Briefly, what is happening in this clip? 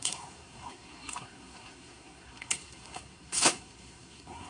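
Close-miked eating sounds of a person eating spaghetti: chewing, wet mouth clicks and smacks scattered throughout.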